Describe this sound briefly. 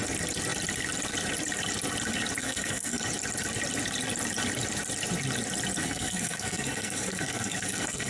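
Aquarium water bubbling and trickling steadily from the air bubbler.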